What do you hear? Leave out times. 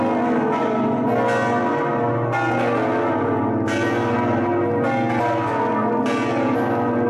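The five bronze bells of St Mark's Campanile ringing together in full swing, Venetian 'a slancio' style, with the clappers flying and striking the upper lip of each bell.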